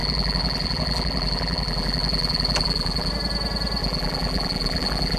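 Portable band sawmill's engine running steadily with a rapid low throb and a constant high-pitched whine, and one sharp click about halfway through.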